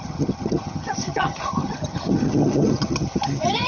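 Indistinct children's voices, with short bits of talk or vocal sounds, over rustling and knocking close to the microphone.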